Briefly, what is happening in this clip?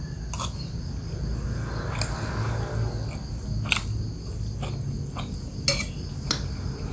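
Close-up chewing and biting of a mouthful of rice and bamboo-shoot vegetable, with scattered sharp clicks of a metal spoon and fork against a glass bowl.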